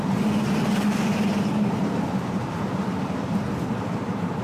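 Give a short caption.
1966 Chrysler 300's 383 cubic inch V8 running steadily while the car cruises, heard from inside the cabin with road and wind noise.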